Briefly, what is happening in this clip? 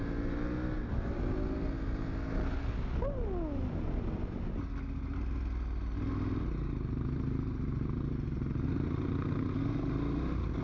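Engine of a heavy adventure motorcycle under way, its note rising and falling as it accelerates and eases off through the gears.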